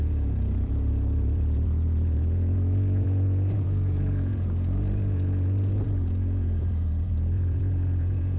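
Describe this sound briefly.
Polaris RZR side-by-side's engine running under load, heard close from inside the open cab, its revs rising and falling again and again as it picks its way over rocks.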